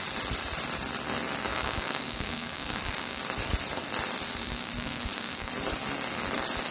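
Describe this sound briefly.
Angle grinder cutting steel.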